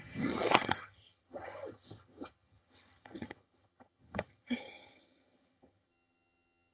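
Handling noise and breath close to a phone's microphone, in several short bursts with a few sharp clicks, stopping about four and a half seconds in.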